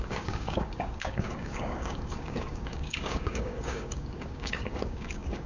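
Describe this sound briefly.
Close-miked eating of mulhoe, Korean cold raw-fish soup: wet chewing and crunching of raw fish and vegetables.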